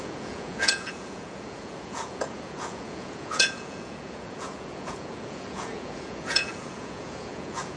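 A pair of 20 kg cast-iron kettlebells knocking together during repeated clean-and-jerk reps: a sharp metallic clink with a brief ring about every three seconds, with lighter taps in between. A steady background hum runs underneath.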